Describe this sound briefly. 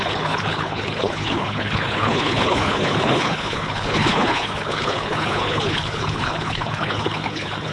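Fast river current rushing and splashing around a camera held at the water's surface, with a steady low hum underneath.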